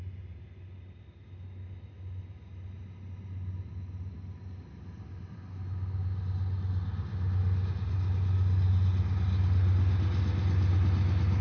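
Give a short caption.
Norfolk Southern diesel locomotives on an empty coal train approaching and passing with a steady engine drone.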